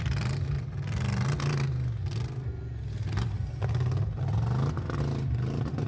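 Off-road tube-frame buggy's engine revving in repeated surges while it crawls over dirt mounds, its pitch rising and falling under load.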